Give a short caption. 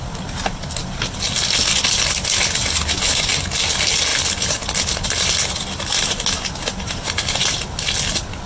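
Crinkling of a small plastic sauce bag as it is squeezed and scraped out with a plastic spoon, with rustling of the paper wrapping. It comes in scratchy bursts.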